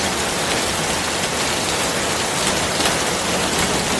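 Steady rain: an even hiss with faint, scattered drop ticks.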